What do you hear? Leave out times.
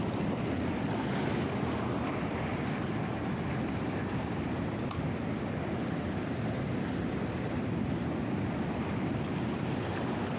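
Ocean surf breaking and washing over shore rocks.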